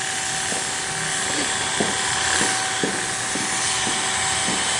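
Corded electric hair clipper running with a steady buzz as it is worked along the lower hairline to taper and outline it.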